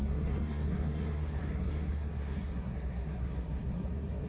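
A steady low engine hum that does not change in pitch.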